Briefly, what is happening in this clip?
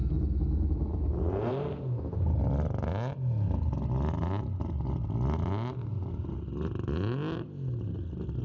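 Turbocharged three-rotor rotary engine in a Mazda RX-7 free-revved while parked.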